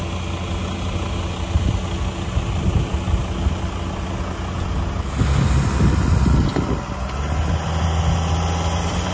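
Volvo XC70 D5 diesel running as the car drives, a steady low engine hum under tyre and road noise that rises and falls, with louder rushing surges near the end.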